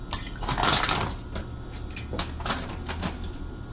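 Raw duck feet dropped by hand into water in a stainless steel stockpot: a splash about a second in, then a few short light clicks and plops.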